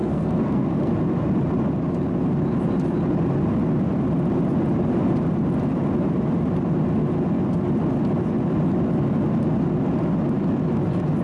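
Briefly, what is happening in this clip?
Steady cabin noise of a Boeing 737-800 at cruise, heard inside the cabin: a constant low rush of airflow and engine noise.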